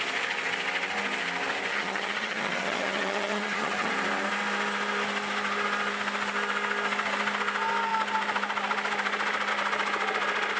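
Car doing a burnout: the engine is held at steady high revs while the spinning rear tyre screeches on the tarmac, with a louder surge near the end.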